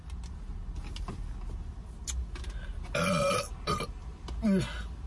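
A woman burping twice: a longer, loud burp about three seconds in, then a shorter one about a second later.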